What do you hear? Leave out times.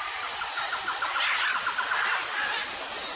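Wild birds calling and chirping over a steady outdoor background hiss.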